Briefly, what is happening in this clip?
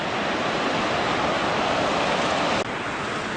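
Surf breaking on the beach.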